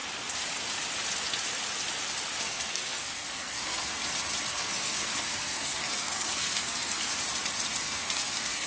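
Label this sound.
rain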